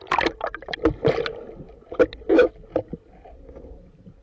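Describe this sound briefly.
Water splashing and gurgling around a camera as a snorkeling spearfisher goes under with the speargun, with a string of sharp knocks.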